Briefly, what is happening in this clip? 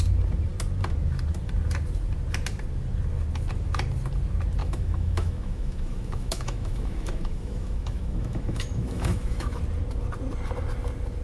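Irregular light clicks and taps of hands working a metal hose clamp and rubber intake boot down onto a scooter's throttle body.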